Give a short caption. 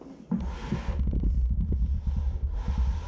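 Hands sliding a pile of cardboard jigsaw puzzle pieces across a wooden tabletop.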